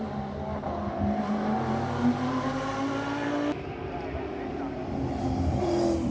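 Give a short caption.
Racing car engines rising and falling in pitch as they brake, shift down and accelerate again, one car after another. Several close passes bring short louder bursts.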